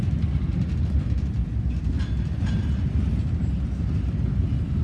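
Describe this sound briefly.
Freight train of boxcars and tank cars rolling past over the rails: a steady low rumble.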